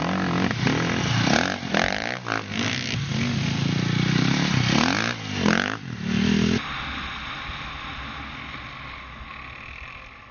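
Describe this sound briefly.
Off-road dirt bike engines revving up and down as the bikes ride a dirt track.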